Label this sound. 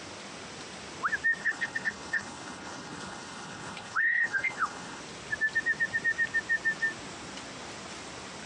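whistle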